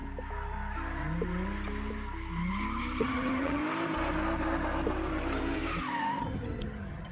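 Nissan 350Z drift car sliding with its rear tyres spinning and smoking: the engine revs up again and again in rising sweeps over a steady squeal and hiss from the tyres.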